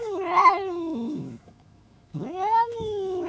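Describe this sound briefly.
Grey-and-white cat yowling and growling at a hand reaching towards it: long, wavering, drawn-out calls, over and over, with harsh hisses in between.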